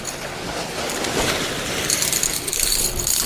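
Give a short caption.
Waves washing against granite riprap with wind on the microphone, as a spinning reel is cranked.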